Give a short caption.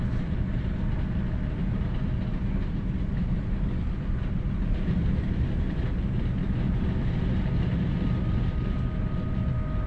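ABe 4/12 'Saphir' electric railcar running along the track.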